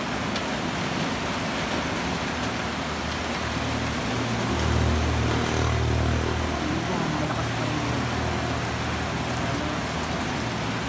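Heavy typhoon rain pouring steadily in strong wind. A low rumble swells about four and a half seconds in and holds for a few seconds.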